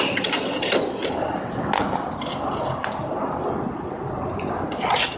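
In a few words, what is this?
window screen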